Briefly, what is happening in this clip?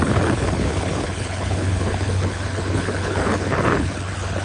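A vehicle's engine running with a steady low hum as it drives slowly.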